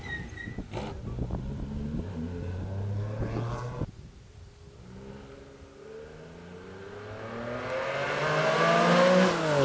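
Rally car engine running steadily and fading as the car pulls away, cut off abruptly about three and a half seconds in. Another rally car then approaches, its engine rising in pitch and growing louder, and passes close near the end with a sharp drop in pitch.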